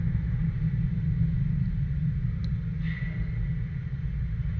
Utena, Lithuania, metallic fence
there's street repair works and metallic fences everywhere. contact microphones recording